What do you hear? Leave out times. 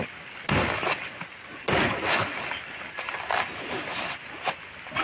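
A machete chopping into the fibrous base of a young palm.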